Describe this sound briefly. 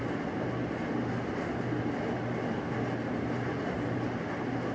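Steady machine hum and whir with a low, evenly pulsing drone, unchanging throughout.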